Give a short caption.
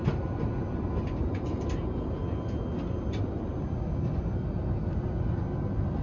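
Steady cabin noise inside an Airbus A380 airliner: a constant rumble of engines and rushing air, with a few faint clicks.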